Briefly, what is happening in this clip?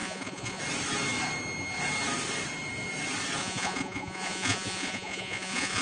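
UV flatbed printer printing: the print-head carriage sweeps back and forth across the bed.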